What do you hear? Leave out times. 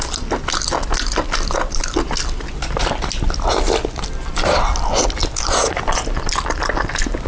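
Close-miked eating: a person biting into and chewing skewered meat-filled balls coated in chili sauce, with many irregular short, sharp mouth clicks and wet chewing sounds.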